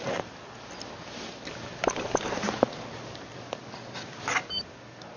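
Noodles slurped and chewed close to a microphone, kept as quiet as possible: a few short sucking and smacking mouth sounds among soft clicks.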